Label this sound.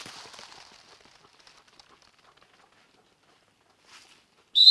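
dog whistle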